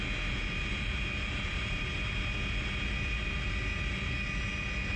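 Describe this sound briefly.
Tour helicopter in flight, heard from on board: a steady engine whine over a low rotor rumble.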